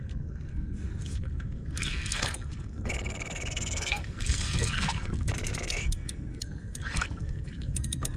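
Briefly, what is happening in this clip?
Water splashing and sloshing around a kayak in irregular bursts over a steady low rumble of water and wind.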